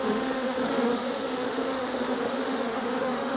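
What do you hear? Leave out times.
Many honey bees buzzing in the air around an opened hive, one steady, dense hum that does not let up: a colony stirred up by its hive being opened and frames lifted out.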